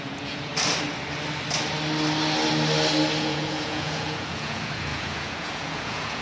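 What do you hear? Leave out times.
Athens light-rail tram running past on its track: a steady rolling noise with a faint high steady whine, and several sharp clicks as the wheels run over rail joints and points.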